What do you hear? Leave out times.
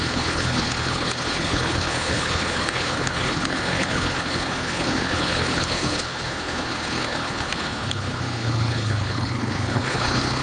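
Polaris Sportsman 500 ATV's single-cylinder four-stroke engine running while the quad is ridden, heard from on board.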